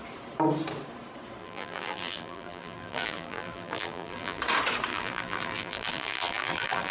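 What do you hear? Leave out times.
Cardboard gift box being opened.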